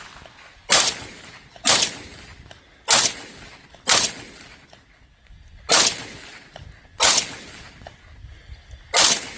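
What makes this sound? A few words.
rifle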